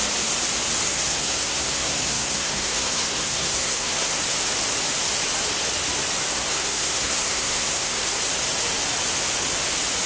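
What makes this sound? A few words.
rain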